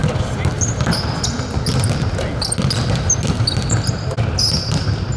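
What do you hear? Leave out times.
Basketballs bouncing on the court in irregular knocks, with short high sneaker squeaks, in a large empty arena.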